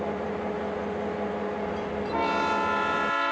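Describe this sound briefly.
Diesel switcher locomotive sounding its horn in the long-long-short-long pattern used at a grade crossing, over the running of its diesel engine.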